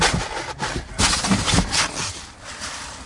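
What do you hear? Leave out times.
Plastic wrapping and cardboard boxes rustling and crackling as they are rummaged through by hand, uneven and stop-start, with a few sharp knocks.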